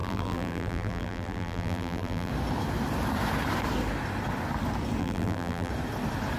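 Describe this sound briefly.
Road traffic on a busy city street: double-decker buses and cars running and passing, a steady low rumble with passing swells.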